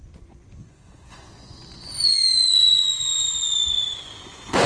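A Category 1 'Knetter King' ground firework going off: a hiss builds, then a loud whistle slowly falls in pitch for about two seconds. Near the end a sudden loud bang hits, and a noisy crackle follows it.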